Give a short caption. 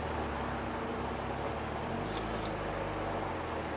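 Outdoor summer ambience: a steady high insect drone, with a low rumble of wind on the microphone underneath, cutting in just after a moment of silence.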